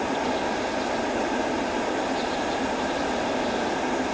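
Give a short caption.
Steady whooshing background noise, with a few faint clicks.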